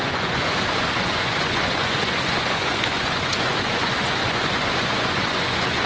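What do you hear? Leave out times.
Rain falling steadily, a dense even hiss with no letup.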